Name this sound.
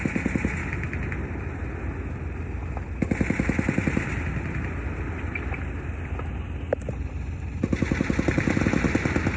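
gunfire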